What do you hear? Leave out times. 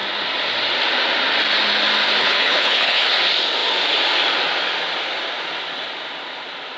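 Single-deck bus driving past close by.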